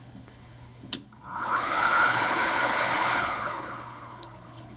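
A DC breaker snaps on about a second in, then the cooling fan of an Outback FlexMax 80 solar charge controller whirs up in rising pitch, runs for about two seconds and winds down as the controller powers up.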